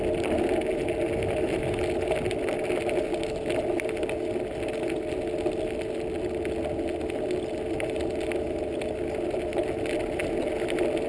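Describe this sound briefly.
A bicycle rolling fast over a gravel and leaf trail: a steady tyre hum and rumble, with scattered clicks and rattles from the ground and the bike.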